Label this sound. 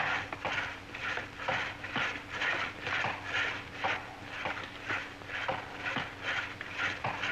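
axe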